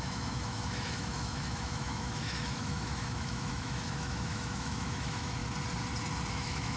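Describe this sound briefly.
Bizon Rekord combine harvester running steadily: a constant low diesel drone with a steady whine over it, and a few brief rattles.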